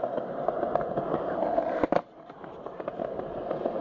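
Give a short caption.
Skateboard wheels rolling on a concrete sidewalk: a steady rumble with frequent sharp clacks.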